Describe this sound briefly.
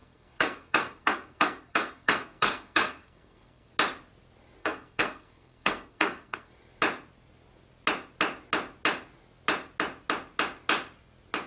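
Blacksmith's hand hammer striking a red-hot square steel bar on the anvil face, drawing it out longer.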